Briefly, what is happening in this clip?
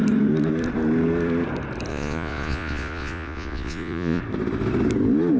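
Yamaha YZ 250 two-stroke single-cylinder dirt bike engine being ridden hard, revving up and down over and over as the throttle is worked, with the throttle snapped shut briefly several times. Light rattling and scraping comes through as the bike rides over the rough trail.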